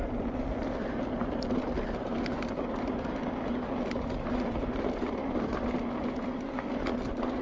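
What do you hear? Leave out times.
Mountain bike rolling over a loose dirt and gravel trail.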